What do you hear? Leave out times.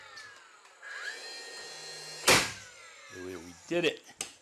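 Pine tongue-and-groove board being knocked and worked into place around an outlet box: a long run of sharp wooden knocks.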